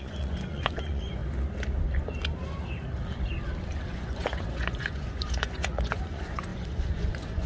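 Hands swishing and squelching a flower seedlings' root ball in a basin of muddy water, washing the soil off the roots. The water makes small splashes and wet clicks over a steady low rumble.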